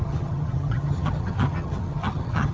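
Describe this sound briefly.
Ducks quacking in short, scattered calls over a steady low hum.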